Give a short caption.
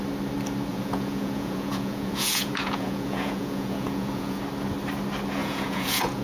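Pages of a large art book being turned.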